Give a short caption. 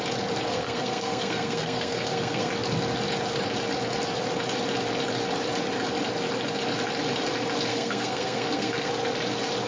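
Heavy rain falling steadily, with water running and gushing from leaky gutters and scattered drops ticking. A steady tone sits underneath throughout.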